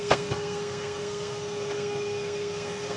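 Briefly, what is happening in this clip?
Vacuum cleaner motor running steadily with an even whine, with scattered light knocks and clicks as things are bumped and moved.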